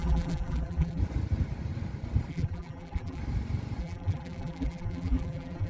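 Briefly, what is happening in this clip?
Snow blower engine running steadily.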